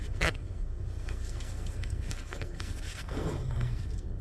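Steady low rumble of a car driving slowly on an icy, snow-covered mountain road, heard from inside the cabin. Two sharp clicks right at the start and a short falling tone about three and a half seconds in.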